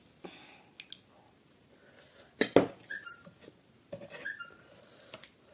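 Wet squelching and clicking of a bare hand mixing dal into rice on a plate, loudest about halfway through, followed by a couple of short high squeaks.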